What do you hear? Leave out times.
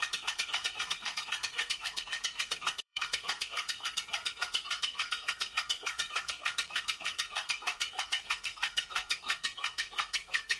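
Small homemade steam engine running steadily.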